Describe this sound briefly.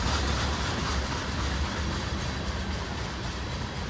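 Freight cars of a long mixed manifest freight train rolling past.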